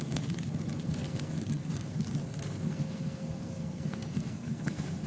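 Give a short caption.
Cabin noise of an airliner rolling out on the runway after touchdown, ground spoilers up.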